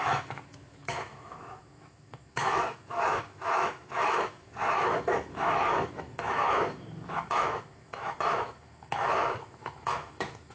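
Metal spoon scraping the bottom and sides of a metal pot while stirring thick, boiling natilla (milk and cornstarch custard), a run of rhythmic scraping strokes about one and a half a second. It grows louder and more regular about two and a half seconds in.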